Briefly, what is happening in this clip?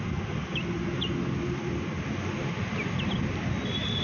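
Chickens pecking at cooked rice in a steel bowl, over a steady low rumble.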